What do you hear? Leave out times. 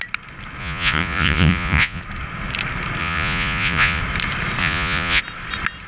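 Royal Enfield Thunderbird 350's single-cylinder engine running at cruising speed, with tyre hiss on a wet road.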